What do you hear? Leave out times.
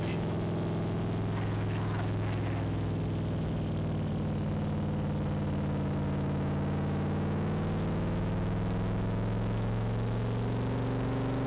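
Cobra roadster's V8 engine pulling at road speed, its note rising and falling with the throttle.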